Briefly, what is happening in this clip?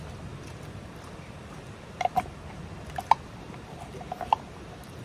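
Canned sweet corn scraped out of its tin with a wooden spoon and dropping into a pot of milky soup.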